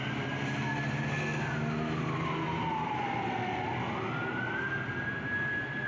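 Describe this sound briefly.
Street ambience with traffic noise, changing abruptly from shot to shot.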